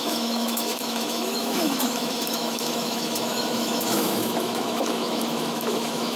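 A few light clicks and knocks from hands handling scooter engine parts and their wiring, over a steady low hum.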